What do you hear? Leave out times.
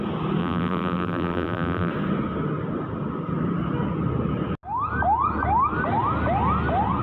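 Road traffic of trucks and motorbikes passing.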